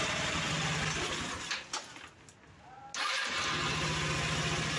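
Rossi Rapid 150 scooter engine, freshly fitted with a 26 mm Keihin carburettor, idling steadily. It cuts out about two seconds in, then is started again a second later and settles straight back into an even idle.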